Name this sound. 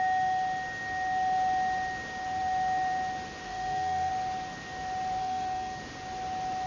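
bell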